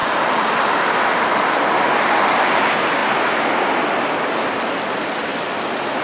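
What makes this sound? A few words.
waves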